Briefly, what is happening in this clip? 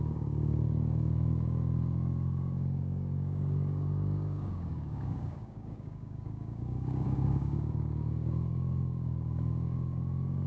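BMW R nineT's boxer twin engine running under way.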